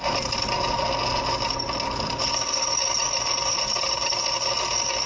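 Magnetic stirrer running under a glass beaker, a steady motor whine with fine rapid clicking from the stir bar, as a metallic salt is stirred into methanol to dissolve.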